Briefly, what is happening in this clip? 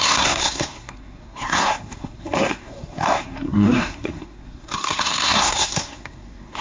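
A small white dog biting and gnawing at a whole apple, with irregular bursts of crunching.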